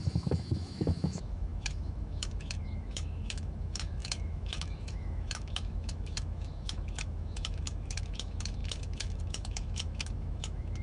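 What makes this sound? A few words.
abacus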